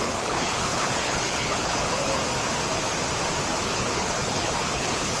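Steady rushing of a waterfall, an even hiss of falling water that drops in level just before the end.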